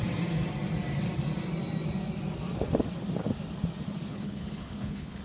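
Steady roar of the Lower Düden Waterfall plunging off a sea cliff into the Mediterranean, with a few brief sharper sounds about halfway through.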